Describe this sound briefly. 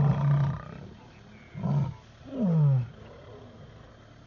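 Lions roaring.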